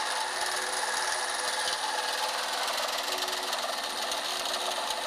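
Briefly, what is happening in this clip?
Metabo HPT CR18DAQ4 18-volt cordless one-handed reciprocating saw running steadily as its blade cuts through metal electrical conduit. There is some vibration in the cut, which is put down to the vise moving.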